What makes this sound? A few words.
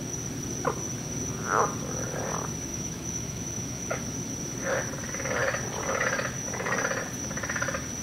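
frog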